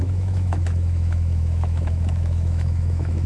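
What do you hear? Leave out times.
Lifted Jeep's engine running steadily under load as it crawls up a steep slickrock slope.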